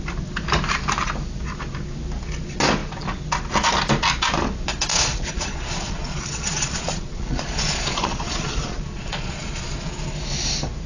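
Small metal clicks and clatter of an Allen key and small screws being handled and set down, with one sharp click about two and a half seconds in and a quick run of clicks a second later, then softer scraping and rustling.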